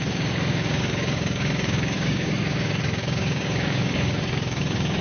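An engine running steadily at an even speed, a constant low drone under a wide hiss.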